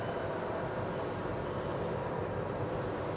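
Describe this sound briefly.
Steady machinery hum and rumble in a large factory hall, with a few faint ticks over it.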